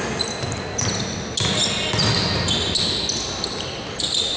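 Basketball bouncing on a hardwood gym floor as players dribble and move, with short high-pitched sneaker squeaks on the court. Heard faintly, with the knocks coming irregularly about every half second to a second.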